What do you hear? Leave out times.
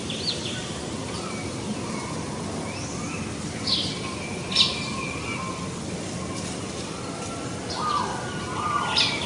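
Outdoor background hum with birds chirping and calling in quick short notes throughout.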